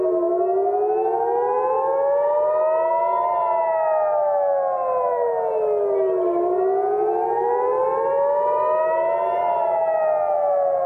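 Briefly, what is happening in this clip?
Civil defense air-raid siren wailing.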